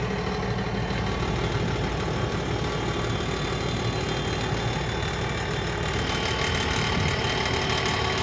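Massey Ferguson 8S tractor's 7.4-litre AGCO Power diesel engine idling steadily, growing a little louder about five and a half seconds in.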